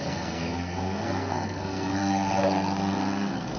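Several demolition derby cars' engines running and revving together, their pitches rising and falling against each other.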